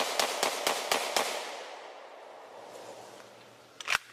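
Rapid gunfire, about four shots a second, stopping about one and a half seconds in; the echo fades over the next couple of seconds. A single sharp crack sounds near the end.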